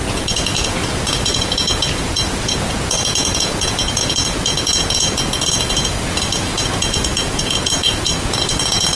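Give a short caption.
Fingers tapping a brown glass vase: light, quick taps in clusters, each with a high glassy ring.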